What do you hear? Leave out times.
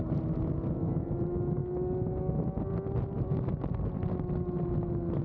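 Yamaha R6 inline-four sport-bike engine running at high revs under race load, heard onboard over steady wind rush.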